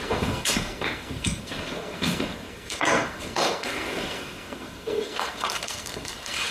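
Kitchen knife and utensils being handled on a wooden cutting board: scattered light clicks and taps, with two sharp knocks a little after two and a half seconds in as the chef's knife is set down on the board.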